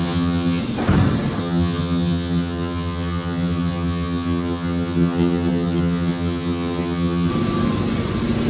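Hydraulic scrap-metal baler running, with the steady hum of its hydraulic power unit and one heavy thump about half a second in.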